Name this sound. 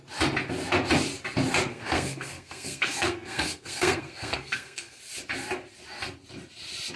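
cloth wiping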